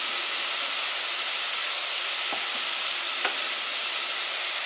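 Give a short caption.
Sliced onions and green chillies sizzling in hot oil in an aluminium pot, stirred with a metal slotted spatula that scrapes and clinks against the pot.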